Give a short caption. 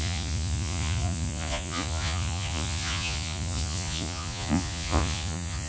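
Water poured from a plastic dipper onto potted plants, splashing onto leaves and soil, with a few light knocks, over a steady low hum.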